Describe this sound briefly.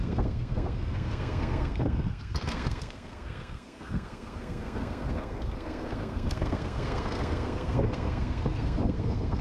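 Wind buffeting a mountain-bike action camera's microphone as the bike rides fast down a dirt jump trail, with rumble and rattle from the tyres on the loose dirt.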